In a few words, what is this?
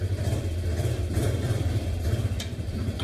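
engine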